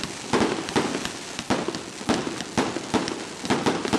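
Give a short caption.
Aerial fireworks display: shells bursting with sharp cracks and bangs. A few scattered reports come first.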